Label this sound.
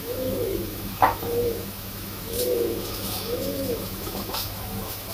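pigeon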